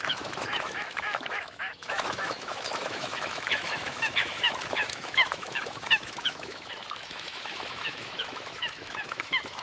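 Eurasian coots calling with many short, sharp, repeated calls over splashing water as they chase and fight on the surface.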